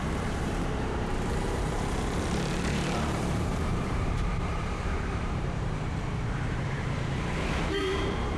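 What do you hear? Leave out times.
City street traffic: steady engine and road noise.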